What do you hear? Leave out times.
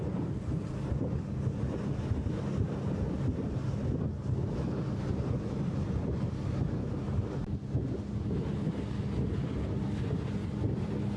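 Outboard motor of a small open boat running steadily at speed over choppy sea, with heavy wind buffeting the microphone and water rushing past the hull.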